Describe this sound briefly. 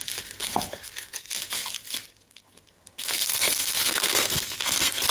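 Bubble wrap crinkling and crackling as it is pulled off a plastic tub.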